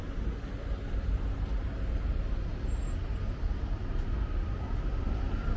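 Road traffic: cars driving past slowly, with a steady low rumble.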